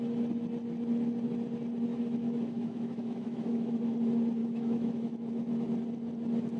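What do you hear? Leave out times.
Cabin noise of an air-conditioned coach bus at highway speed: a steady low hum over engine and road noise.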